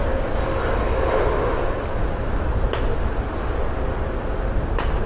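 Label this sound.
jet airliner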